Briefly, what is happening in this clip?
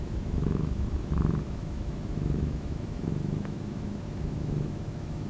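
Tabby cat purring as it rubs its head against a person's bare knee, an affectionate purr.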